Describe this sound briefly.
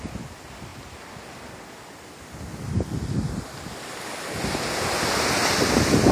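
Caribbean surf washing in and breaking on shore rocks, with wind buffeting the microphone.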